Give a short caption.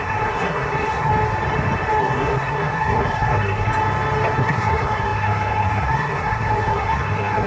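Hi-Spec vertical feed mixer wagon running, its cone-topped auger turning and churning chopped forage through the tub in the last part of a mix. Steady machine drone with a constant high whine over a low hum.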